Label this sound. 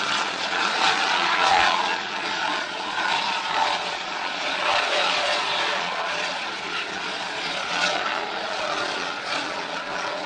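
powerboat engine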